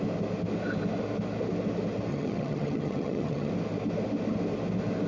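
Steady low room hum with a light hiss, and a few faint soft knocks.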